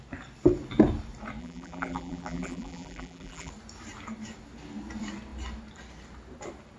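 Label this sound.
mug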